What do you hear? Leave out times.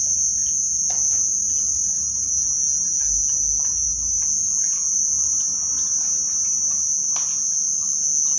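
Steady high chirping trill of crickets.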